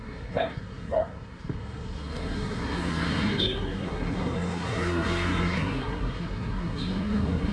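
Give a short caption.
Small motorcycles riding past on the road.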